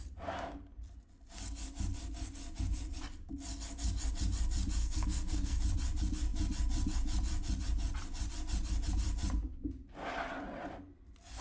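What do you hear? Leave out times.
A stiff wire brush scrubbing rust off a wet cast-iron sad iron in fast back-and-forth strokes. The scraping stops briefly a few times when the brush is moved to a new spot.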